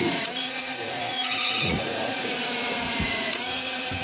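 Electric fishing reel (Daiwa Tanacom 750) motor whining as it winds in line against a hooked fish. The whine gets louder about half a second in, drops back near two seconds, and rises again near the end as the load changes.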